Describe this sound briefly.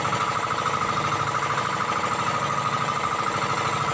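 Engine of a motorized outrigger boat running steadily under way: a loud, unbroken drone with a steady high tone in it.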